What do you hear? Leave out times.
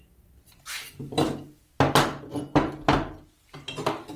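Clicks, knocks and rubbing as tools and metal parts are handled on a workbench.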